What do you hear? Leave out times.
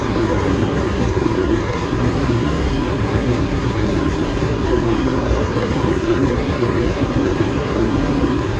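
Steady drone of a ship's engine-room machinery.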